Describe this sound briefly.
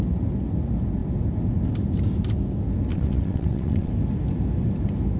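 Steady, deep cabin noise of an Airbus A320-family jet airliner climbing: engine and airflow noise heard from inside the passenger cabin.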